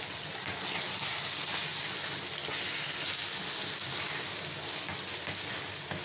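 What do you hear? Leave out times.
Okra stew sizzling in a nonstick frying pan while a wooden spatula stirs it, with a few short scrapes and taps of the spatula against the pan.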